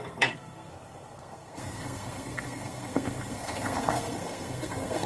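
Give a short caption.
A few sharp knocks of utensils against a cooking pot.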